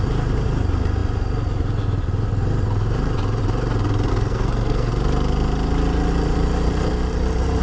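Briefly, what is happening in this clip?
Yezdi Scrambler's single-cylinder motorcycle engine running under way.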